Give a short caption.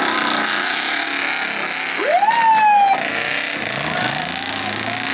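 Off-road truck engines running and revving, over the noise of an outdoor crowd.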